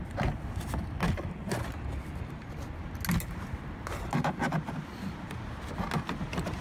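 Plastic interior door trim panel of a 1997 Jeep Grand Cherokee being pried off with a flathead screwdriver: an irregular run of sharp clicks and knocks as the panel clips and plastic give, with the loudest knocks about a second and a half and three seconds in.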